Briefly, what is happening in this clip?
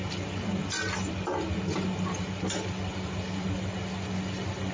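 Steel slotted spoon stirring vegetables and tomato paste in a stainless-steel kadai: scattered scrapes and clinks against the pan over a low steady hum.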